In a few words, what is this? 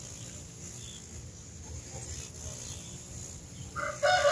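rooster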